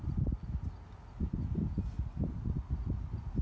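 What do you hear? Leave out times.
Hand tools clicking and clinking on metal drum brake hardware as the shoes' springs and parts are worked loose.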